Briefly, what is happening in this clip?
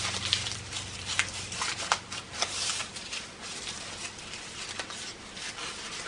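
Strips of crumpled brown paper rustling and crinkling under hands as they are handled and pressed into place, with irregular small crackles.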